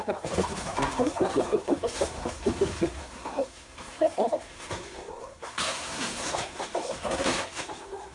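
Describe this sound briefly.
Hens and a rooster clucking.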